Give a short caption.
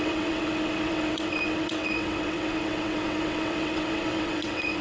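Epson CW-6000A printer's cooling fan running with a steady, noisy hum, the tiny 40 mm 5 V fan at full speed. Over it the control-panel buttons give about twenty short clicks, each with a brief beep, at irregular intervals.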